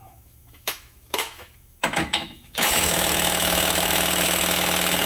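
A few light knocks as the socket is fitted, then, nearly three seconds in, a DeWalt cordless impact wrench hammering steadily on a 36 mm socket, breaking loose the front axle nut.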